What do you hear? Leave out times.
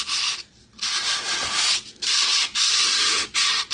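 Folded sandpaper rubbed by hand over the bare wooden underside of a salad bowl in light back-and-forth strokes.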